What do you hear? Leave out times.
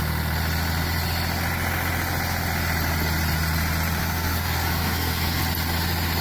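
Ford 3000 tractor's three-cylinder engine running steadily as the tractor drives, with a low, even engine note.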